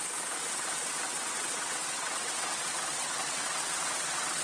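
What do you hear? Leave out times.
Steady, loud rushing machine noise with a faint low hum underneath, unchanging throughout.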